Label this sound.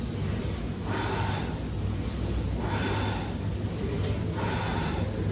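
breathing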